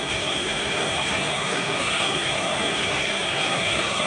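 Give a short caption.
Foundry machinery running steadily, with a high whine whose pitch changes abruptly a few times, and several sharp clicks and knocks.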